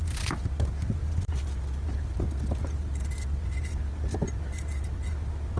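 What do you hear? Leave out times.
Chef's knife slicing bell pepper, onion and asparagus on a wooden cutting board.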